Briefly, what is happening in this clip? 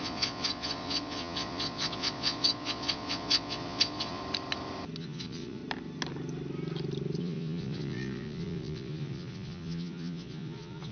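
A brush scrubbing a chainsaw flywheel's cooling fins in a tray of cleaning liquid.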